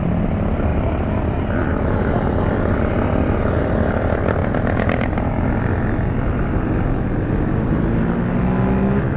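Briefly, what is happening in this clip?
Motorcycle engine running at riding speed under steady wind noise, its pitch rising and falling a few times as the throttle opens and closes.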